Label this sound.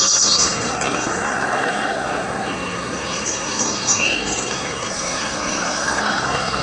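bird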